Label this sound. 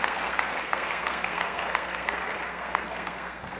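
audience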